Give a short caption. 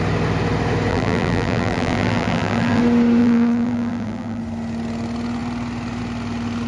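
Billy Goat Hurricane Z3000 ride-on leaf blower, driven by a 35 hp Briggs & Stratton engine, running steadily under a constant hum.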